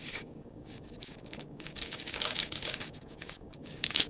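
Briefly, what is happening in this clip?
Paper sachets of baking powder being torn open and crinkled.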